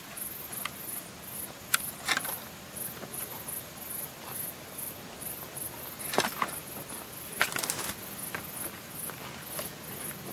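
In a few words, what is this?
insects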